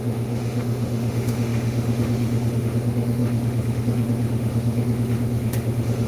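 Steady low mechanical hum of a motor or appliance running, with a slight fast pulse, and a couple of faint clicks.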